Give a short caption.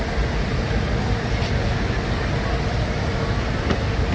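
Diesel coach engines running: a steady low rumble with a steady mid-pitched hum over it.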